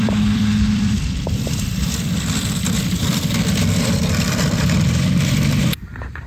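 Gasoline engine of a large radio-control aerobatic airplane running in flight, a steady low rushing drone that cuts off abruptly about five and a half seconds in.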